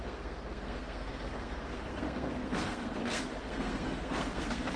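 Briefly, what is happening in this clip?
Class 20 diesel-electric locomotive running light at low speed, its English Electric diesel engine running steadily.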